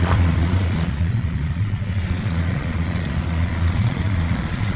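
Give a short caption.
Wind rumbling steadily on the microphone.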